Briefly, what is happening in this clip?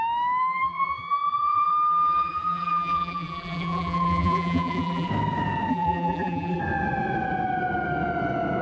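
Fire squad truck's siren on a slow wail.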